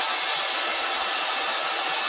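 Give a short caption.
Handheld die grinder with a Saburrtooth carbide flame burr running at steady speed and grinding into a carved wooden owl's eye. A constant motor whine sits over the rasp of the burr cutting wood.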